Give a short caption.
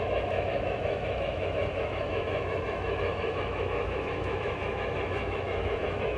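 O-scale model train running steadily on three-rail tubular track: a continuous rolling rumble of the wheels and motor, joined by the locomotive's onboard engine sound.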